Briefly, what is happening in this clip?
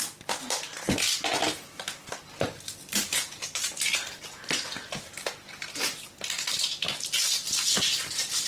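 Plastic shrink-wrap crinkling and tearing as a paper pad is unwrapped by hand, an irregular run of sharp crackles and rustles.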